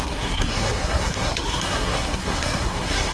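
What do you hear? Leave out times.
Car driving: a steady low rumble of road and wind noise inside the cabin, with a few scattered sharp ticks.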